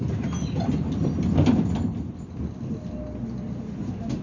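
Cabin noise inside a running MAZ-105 city bus: a steady low rumble, with a louder stretch of clatter and clicks in the first two seconds.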